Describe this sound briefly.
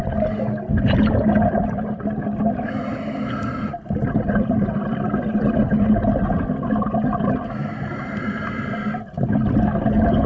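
Underwater sound during a dive: muffled water noise over a steady low hum.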